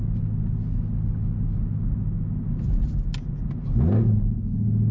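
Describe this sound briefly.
Camaro ZL1's supercharged V8 with an H-pipe catback exhaust, heard from inside the cabin as a deep, steady drone while cruising.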